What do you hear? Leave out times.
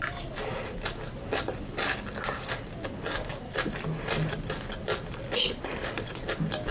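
Cutlery clinking and scraping against a dish of noodles during close-miked eating, with chewing sounds between. There are many short clicks.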